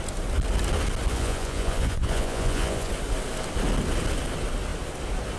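Strong, gusty thunderstorm outflow wind rumbling and buffeting against the microphone, with one sharp click about one and a half seconds in.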